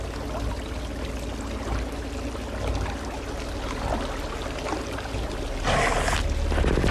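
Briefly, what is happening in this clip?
Water trickling and pouring into a flooded basement over a low steady hum.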